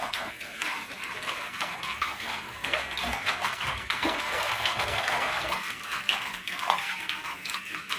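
A hand mixing a thick, crumbly masala paste moistened with mustard oil and lemon juice in a large bowl: soft squishing and scraping with many small crackles over a steady hiss.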